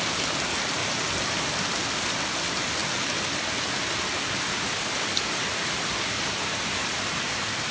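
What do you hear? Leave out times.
Heavy rain falling steadily in a downpour, an even hiss of water on leaves, lawn and pavement.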